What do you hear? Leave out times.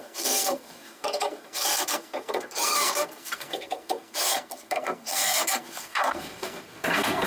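Wooden chair parts knocking and rubbing as they are handled and fitted onto a metal chair frame. The sounds come in uneven spells.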